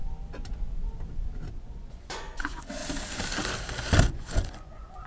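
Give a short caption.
Heavy round metal tandoor lid scraping across the rim as it is slid over the opening.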